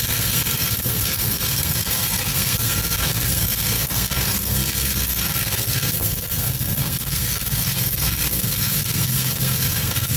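Stick (MMA) welding arc burning a 2.6 mm electrode at about 140 amps on 10 mm steel plate, fed by an Aco BZ3-200 IGBT inverter welder. It makes a steady, unbroken crackling sizzle, and the arc runs smoothly.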